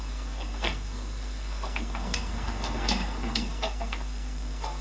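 Scattered light metallic clicks and taps at uneven intervals from hand adjustment of a metal lathe's indicator and tool setup, over a faint steady low hum.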